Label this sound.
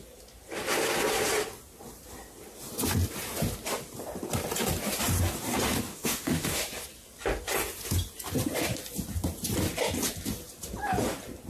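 cat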